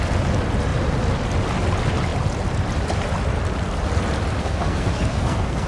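Steady wind on the microphone and choppy water washing, with a continuous low rumble and no clear single event.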